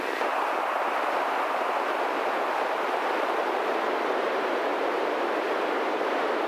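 Steady FM static hiss from a ham radio's speaker, with no voice in it: the AO-91 satellite's downlink has faded out as the satellite sinks to about 4 degrees above the horizon.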